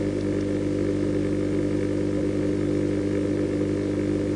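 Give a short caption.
Steady electric hum of a pond pump feeding the bio-filter, heard through the water by a submerged camera: several fixed tones that never change.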